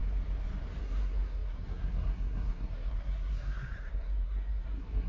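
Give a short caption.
Semi-truck's diesel engine running at low revs, a steady low rumble heard from inside the cab during slow manoeuvring, with a few faint clicks.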